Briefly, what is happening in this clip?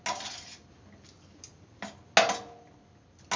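Clinks and scrapes of hands and a spoon on a stainless steel divided thali plate, in two bursts of quick clattering with scattered single ticks between.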